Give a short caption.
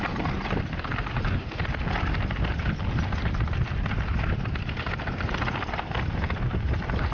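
Mountain bike rattling and knocking steadily as its tyres roll fast over a rough stone-paved trail, with wind rumbling on the camera's microphone.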